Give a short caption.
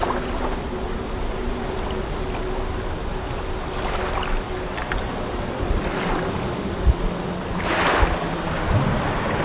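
Shallow surf washing in and out over sand at the water's edge, a steady wash with occasional brief splashes. Wind rumbles on the microphone.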